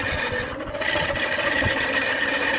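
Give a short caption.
Wood lathe running while a turning tool cuts the spinning wood: a steady scraping hiss over a humming tone that slowly sinks in pitch.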